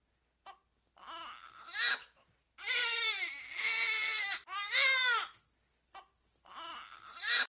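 A high-pitched voice wailing and crying: four wails with short breaks between, each sliding down in pitch, the longest in the middle.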